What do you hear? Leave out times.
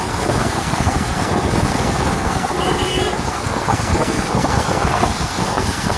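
Small waves breaking and washing over a pebble shore, with wind buffeting the microphone in a steady rumble.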